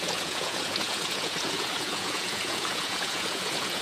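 Small waterfall in a rocky stream, water pouring over and splashing around rocks in a steady rush.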